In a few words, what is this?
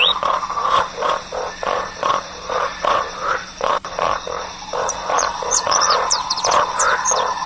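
frog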